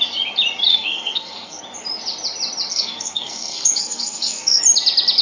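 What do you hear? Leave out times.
European robin singing.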